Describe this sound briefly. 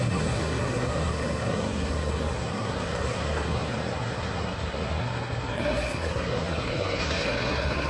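Class 37 diesel locomotives' English Electric V12 engines droning as the train pulls away.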